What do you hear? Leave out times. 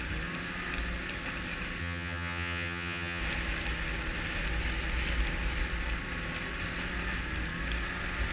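Ski-Doo snowmobile running at a steady cruising speed, its engine note holding nearly constant.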